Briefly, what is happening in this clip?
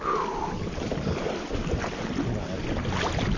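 Water sloshing and splashing as people wade through flooded timber, in uneven surges with low thumps from the steps.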